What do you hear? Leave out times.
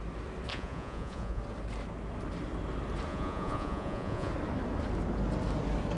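Street traffic: a motor vehicle's engine rumble growing steadily louder as it approaches.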